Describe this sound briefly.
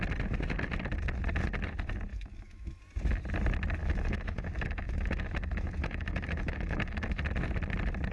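Power Wheels ride-on toy car driving over pavement, heard from a camera mounted on it: a loud, steady rumble of the plastic wheels and drivetrain.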